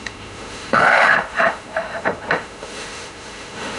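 Small metal clicks and taps from handling the drop-out magazine of an Umarex P08 Luger CO2 BB pistol, with a short burst of rustling noise about a second in.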